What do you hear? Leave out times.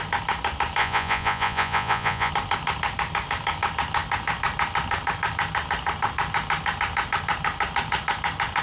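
High-voltage apparatus driving a glowing Lenard ray tube: its spark discharge or interrupter makes a rapid, perfectly even clicking, over a steady tone and a low hum.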